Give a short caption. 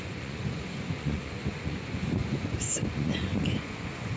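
Wind buffeting the microphone in irregular gusts, with faint, indistinct voices in the background.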